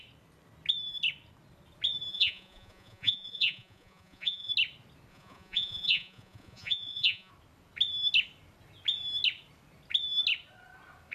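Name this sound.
prenjak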